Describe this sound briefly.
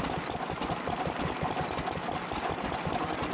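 Small Lister stationary engine running steadily, belt-driving a reciprocating water pump, with a fast, even knocking beat that carries on throughout.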